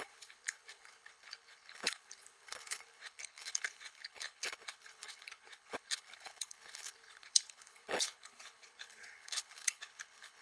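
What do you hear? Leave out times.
Close-up eating sounds: someone chewing noodles, with small scattered clicks and taps of chopsticks and a spoon against china bowls.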